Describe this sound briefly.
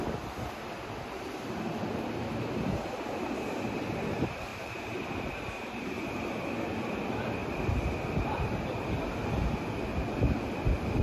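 Rumbling railway-station platform noise around a stationary E233 series electric train.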